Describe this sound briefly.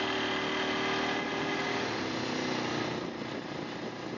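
A motor vehicle's engine running steadily as it moves slowly, its pitch rising and falling gently with the revs.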